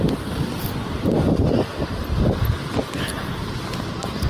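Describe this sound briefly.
Wind buffeting the microphone, with irregular low thuds of footsteps and handling of the camera while walking quickly.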